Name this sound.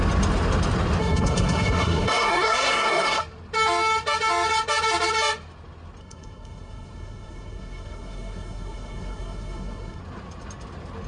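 bus horn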